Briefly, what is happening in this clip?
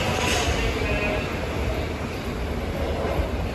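Subway train running in the station, its rumble gradually fading.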